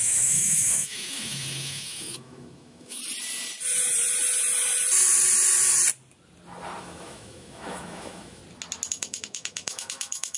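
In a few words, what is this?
electric drill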